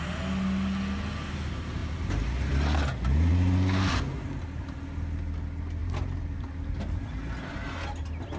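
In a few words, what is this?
car engine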